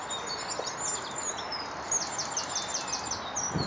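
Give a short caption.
Small songbirds singing repeated chirping and trilling phrases over a steady outdoor hiss.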